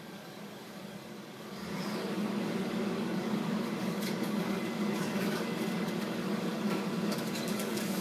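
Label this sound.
garbage truck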